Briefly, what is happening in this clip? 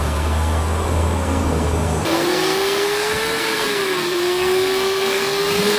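Suzuki Bandit inline-four motorcycle engine running at low speed in traffic, its note rising and falling with the throttle over a steady hiss of wind and wet-road noise.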